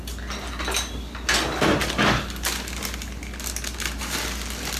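Plastic marshmallow bag crinkling and rustling as it is handled and pulled open, in irregular bursts with the loudest about two seconds in.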